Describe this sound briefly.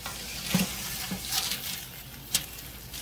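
Pork hock sizzling in its hot drippings on a foil-lined oven tray as it is turned with silicone-tipped tongs, with the foil crinkling and the tongs clicking.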